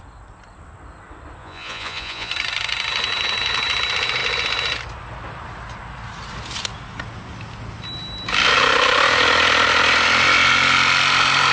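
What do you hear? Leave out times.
Cordless reciprocating saw cutting through a 2x4 pine board.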